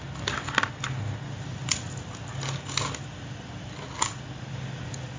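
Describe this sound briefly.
Coconut crackers being broken and pushed into a plastic cup of layered dessert: scattered sharp snaps and clicks of cracker and plastic, over a steady low hum.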